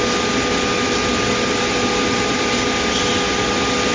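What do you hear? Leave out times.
Omax 60120 CNC waterjet cutter: its high-pressure pump and drives hum steadily, with several steady tones.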